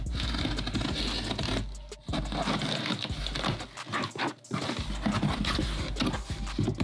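Hands opening a taped cardboard shipping box: a knife slitting the packing tape, then the cardboard flaps scraping and crackling as they are pulled open.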